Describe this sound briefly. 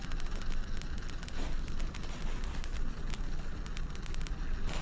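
Small open wood fire crackling, with many sharp pops and snaps.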